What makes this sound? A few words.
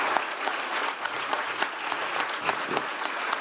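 applause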